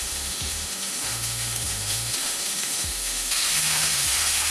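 Breaded chicken pieces deep-frying in hot oil: a steady sizzle that gets louder and brighter about three and a half seconds in, as a wire spider strainer is stirred through the oil.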